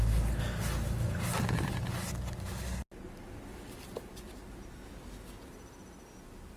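Rubbing and handling noise of gloved hands and a rag wiping grease off milling machine parts, with a couple of light knocks. It cuts off abruptly about three seconds in, leaving only faint small clicks of parts being handled.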